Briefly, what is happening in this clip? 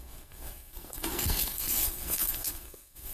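Cardboard box being handled and opened by hand.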